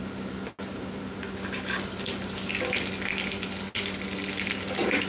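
Hot water cornbread patties frying in oil in a cast-iron skillet: a steady sizzle with crackling and small pops that pick up about two seconds in as the patties are turned with a spatula and fork.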